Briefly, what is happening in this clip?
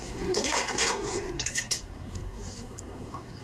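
Metal ladle and spoon clinking and scraping against aluminium cooking pots as chicken curry is spooned and spread over rice.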